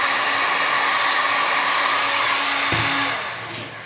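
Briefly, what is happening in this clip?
Handheld electric heat gun blowing hot air steadily with a low hum.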